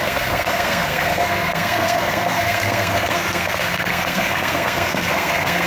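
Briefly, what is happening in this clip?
Cylinder stove with a pellet burner attachment running: a steady low hum and hiss, with scattered light ticks and pops.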